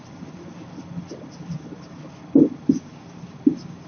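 Marker pen writing on a whiteboard: faint strokes, with three short louder ones in the second half.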